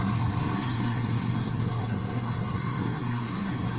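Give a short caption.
A BNSF coal train's cars roll past with wheels clattering over the rails.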